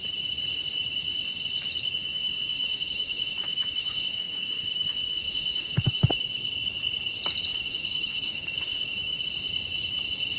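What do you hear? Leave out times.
Night insect chorus: one steady high trill with a pulsing chirp repeating over it, and a few faint clicks.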